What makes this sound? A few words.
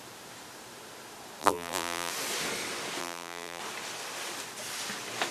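wind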